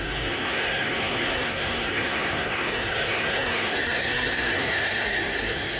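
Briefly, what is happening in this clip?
Seashore ambience: a steady rushing hiss of small waves washing on the shore, with wind.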